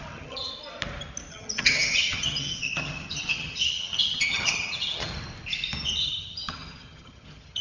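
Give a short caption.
A basketball bouncing on a hardwood gym floor during play, with many sharp bounces, sneakers squeaking on the court and players calling out.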